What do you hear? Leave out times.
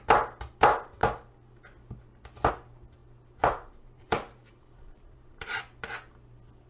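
Chef's knife chopping garlic cloves on a plastic cutting board.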